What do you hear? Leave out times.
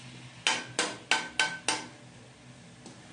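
Metal spoon scraping and stirring chopped onions and garlic frying in oil in an aluminium pan, in a series of short scrapes.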